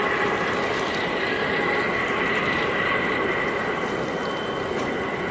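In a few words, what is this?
machinery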